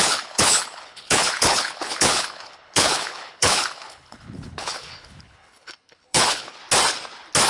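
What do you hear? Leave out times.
Glock 17 9mm pistol firing 115-grain ammunition in rapid strings, more than twenty shots, mostly in quick pairs.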